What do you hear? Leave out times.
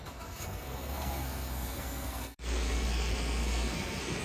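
Steady car noise.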